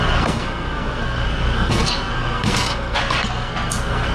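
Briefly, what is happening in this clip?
Steady droning kitchen background noise.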